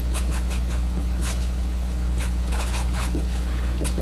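Sharpie marker writing on paper: a run of short, separate scratchy pen strokes as symbols are drawn, over a steady low hum.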